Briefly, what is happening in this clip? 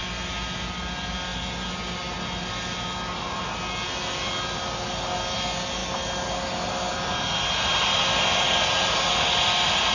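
Handheld leaf blower running with a steady whining motor.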